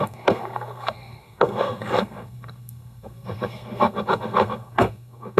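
A mixing utensil scraping and knocking against a plastic bowl while stirring fluffy glue-and-shaving-cream slime as borax activator is mixed in. The scraping comes in three spells, with sharp knocks about half a second in and near the end.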